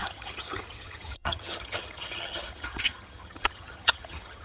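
Close-up eating sounds of someone chewing catfish: scattered sharp lip smacks and chewing clicks, roughly one a second, with a brief break in the sound about one and a half seconds in.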